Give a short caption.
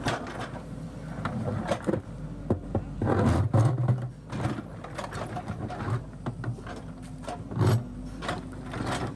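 JCB backhoe loader's diesel engine running steadily under load while the backhoe bucket digs through river stones and gravel, with repeated knocks and scrapes of rock against the steel bucket.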